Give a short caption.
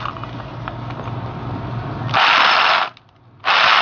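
SDS-plus rotary hammer driving a 65 mm concrete core bit into a concrete wall.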